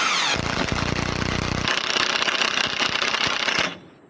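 A loud motor running with a rattle, starting abruptly and cutting off suddenly after about four seconds.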